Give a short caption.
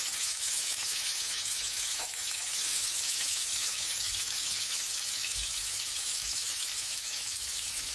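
Chicken skewers frying in oil in a pan, a steady high sizzling hiss.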